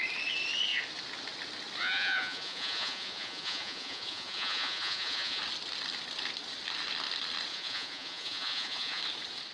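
Heavy rain splashing steadily on a wet concrete floor, with a stream of water pouring down onto it. A small child's high voice squeals twice, once at the start in a long rising cry and again briefly about two seconds in.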